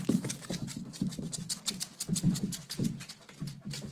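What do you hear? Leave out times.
A dog breathing hard while scrabbling about under a bed on a hardwood floor. There is a rapid run of clicks and scratches.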